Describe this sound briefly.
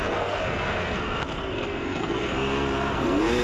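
Yamaha YZ250 two-stroke single-cylinder motocross bike being ridden, its engine pitch rising and falling with the throttle.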